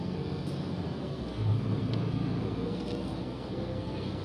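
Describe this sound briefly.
A 2018 Gillig city bus under way, heard from inside the cabin: steady engine and road noise.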